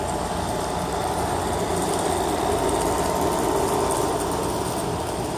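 Steady distant vehicle rumble that swells slowly to a peak midway and then eases off, like traffic passing by.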